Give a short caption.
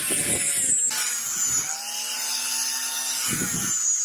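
Small handheld rotary tool running a polishing wheel against a steel knife blade: a steady motor whine whose pitch sags and recovers as the wheel is pressed on and eased off, over the hiss of the wheel rubbing the metal.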